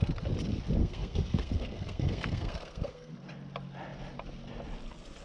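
Cyclocross bike tyres rolling over dry fallen leaves and twigs, with crackling snaps and rattles. Heavy wind rumble on the microphone for the first few seconds, then it drops off and the crackling stands out.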